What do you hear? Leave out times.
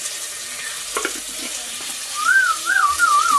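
Chopped tomatoes frying in an aluminium pot on a gas stove, a steady sizzle.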